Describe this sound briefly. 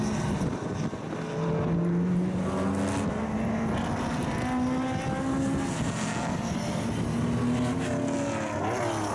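Several classic racing car engines running hard on track, their notes overlapping and rising and falling in pitch as the cars accelerate, change gear and pass by.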